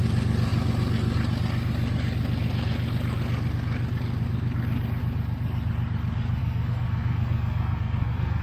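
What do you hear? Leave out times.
Diesel freight locomotives rumbling steadily as the train pulls away, slowly fading.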